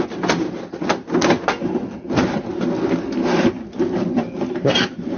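Thin titanium stove flue pipe being worked down over the stove's flue collar by hand: irregular metallic clicks and knocks, with a longer scrape of metal on metal a couple of seconds in.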